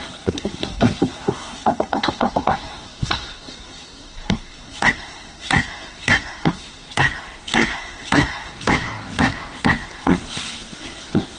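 Repeated chopping blows of a blade striking wood: a quick run of lighter taps, then steady strikes about two a second, each with a short ring.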